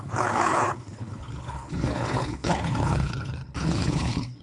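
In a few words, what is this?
lion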